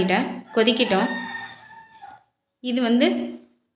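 A woman speaks in short phrases. About a second in, a rooster crows behind her, a long held call that fades out over about a second.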